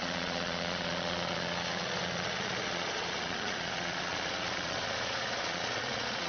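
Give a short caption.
Vintage farm tractor engines labouring under full load while dragging a weight-transfer pulling sled.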